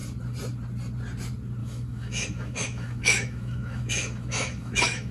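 A boxer's short, sharp exhales through the nose and mouth, timed with his punches, about one or two a second, over a steady low hum.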